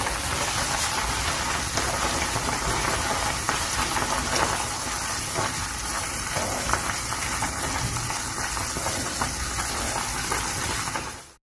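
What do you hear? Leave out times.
A pot of millefeuille nabe in shabu-shabu broth boiling hard on a gas burner.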